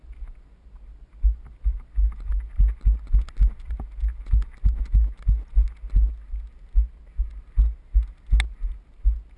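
Mountain bike descending a rough, stony dirt track: a quick, irregular run of low thumps and knocks as the wheels and frame jolt over rocks and ruts, with wind buffeting the helmet-mounted microphone. One sharp crack stands out about eight and a half seconds in.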